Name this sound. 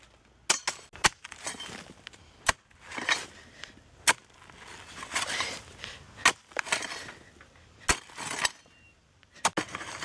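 hoe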